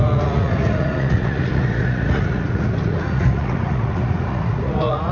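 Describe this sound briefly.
Steady low rumble of a small kiddie train ride moving along its track, with a few drawn-out, sliding voice calls over it.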